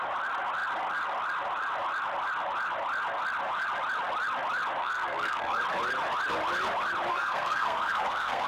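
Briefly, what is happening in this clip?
Loud emergency-vehicle siren in a rapid yelp, its pitch cycling quickly up and down.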